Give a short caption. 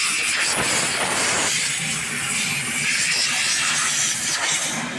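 Compressed air hissing steadily through a removed exhaust filter canister, blowing out black soot that has clogged it.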